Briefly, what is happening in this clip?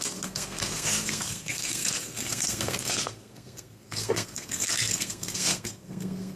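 Water spinach being washed by hand in a basin of water.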